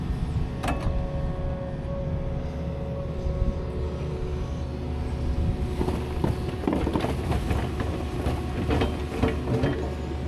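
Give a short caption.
Heavy earthmoving machine's engine running steadily while it covers a culvert pipe with dirt.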